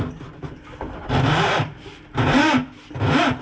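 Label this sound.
drain snake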